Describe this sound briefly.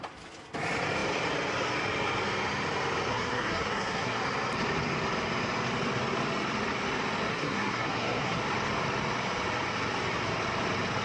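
Clicks and clatter of a food processor's plastic bowl and lid being handled and filled.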